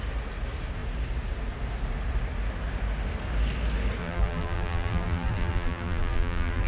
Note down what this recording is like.
The hum of the city, with sirens, taxis and people, on a rainy night in Manchester. Recorded from a third floor window.